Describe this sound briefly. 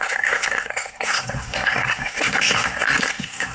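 An old roadster bicycle being ridden over a rough dirt track, rattling and clinking in quick, irregular metallic clicks.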